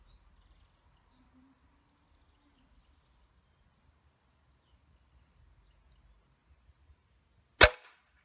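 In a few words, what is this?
air rifle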